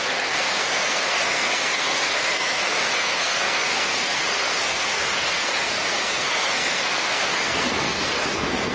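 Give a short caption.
Heavy rain falling on a corrugated metal roof and running off its edge, a steady dense hiss.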